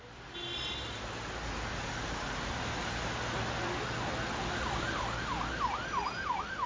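Steady street noise fading in, with a siren wailing rapidly up and down near the end.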